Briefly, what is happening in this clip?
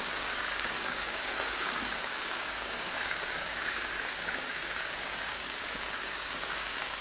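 Chicken pieces, chopped onion and garlic sizzling steadily in hot olive oil in a frying pan at slightly above medium heat, with occasional light clicks as a wooden spoon stirs them.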